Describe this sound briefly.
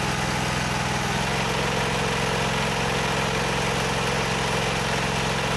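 Engine driving the M-50 stone splitter's hydraulic power unit, running steadily.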